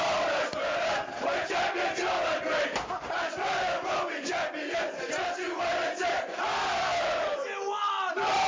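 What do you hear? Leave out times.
A group of men chanting and singing together in unison, loud and continuous.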